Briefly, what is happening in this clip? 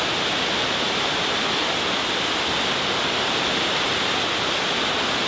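Loud, steady rush of whitewater pouring over the rocks of the Russian River Falls.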